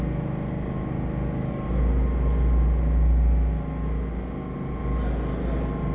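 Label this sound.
subway train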